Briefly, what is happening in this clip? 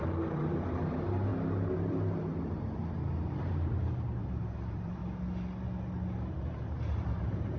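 Two monster trucks' supercharged V8 engines racing around the circuit at full throttle, the engine note rising and falling with the throttle.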